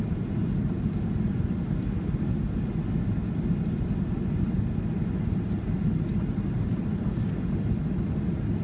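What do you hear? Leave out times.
Steady cabin noise inside a Boeing 737-700 on approach with flaps extended: an even, low rumble of its CFM56-7B engines and the airflow over the fuselage, heard from a seat behind the wing.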